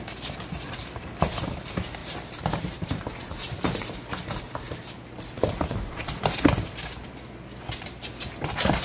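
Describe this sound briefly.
Two Jack Russell puppies scuffling and scampering on a wooden floor, their claws and paws clicking and tapping in irregular bursts.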